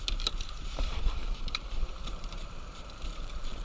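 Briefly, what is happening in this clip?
Wind rumbling on the microphone, with water sloshing around a kayak.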